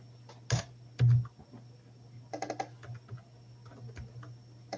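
Computer keyboard being typed on in short clusters of a few keystrokes, over a faint low hum. Near the start come a sharp click and then a soft low thump, both louder than the keystrokes.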